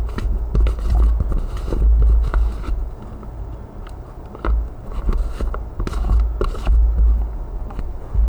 Sound effects > Objects / House appliances
FOLYProp-Blue Snowball Microphone Camelbak Magnetic Quick Stow Cap, Opens, Closes Nicholas Judy TDC
A Camelbak magnetic quick stow cap opens and closes.